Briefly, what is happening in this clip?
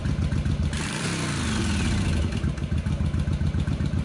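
Yamaha Virago 1100's air-cooled V-twin idling through aftermarket Cobra exhaust pipes, blipped up and let fall back to idle several times.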